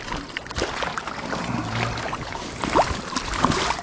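Splashing and sloshing in shallow river water as a hooked trout thrashes at the surface while being played in on a fly line, with a few sharper splashes about three seconds in.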